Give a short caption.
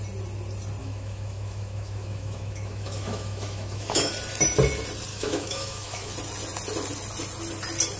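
Tempering frying in a steel pot, stirred with a steel ladle that scrapes and clanks against the pot, over a steady low hum.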